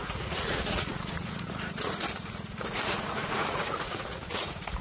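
Irregular footsteps and knocks as a barefoot person walks through mud and handles a plastic bucket around a wooden boat, over a low rumbling noise on the microphone.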